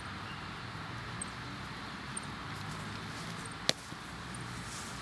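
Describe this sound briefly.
Steady low outdoor rumble.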